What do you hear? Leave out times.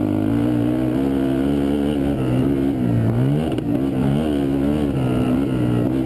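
Yamaha sport quad's single-cylinder four-stroke engine under hard throttle on a motocross track. Its pitch climbs and falls continually, and several times it drops sharply and climbs back as the throttle is chopped and reopened.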